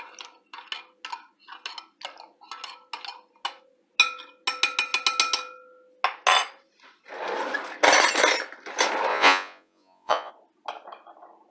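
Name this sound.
spoon and bowl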